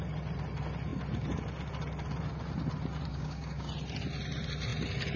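A vehicle engine running steadily with a low hum, over a background of rushing noise.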